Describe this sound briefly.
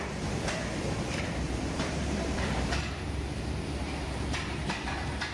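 Tableware clattering in irregular clicks and knocks over a steady low hum.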